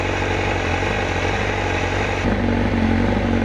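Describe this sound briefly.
Honda CBR1000RR-R SP's inline-four engine idling steadily through an Akrapovic slip-on exhaust, at a constant pitch with no revs.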